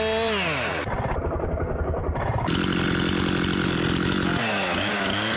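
Stihl MS261 two-stroke chainsaw running. Its engine speed drops off about a second in, it runs steadily for a few seconds, and its revs dip and then climb again near the end.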